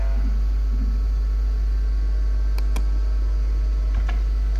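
Steady low electrical hum with a few computer mouse clicks over it: two near the start, a quick pair about two and a half seconds in, and two more near the end.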